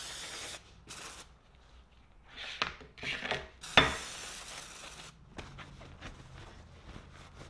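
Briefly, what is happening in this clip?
An abrasive pad scrubbing a metal bar briefly.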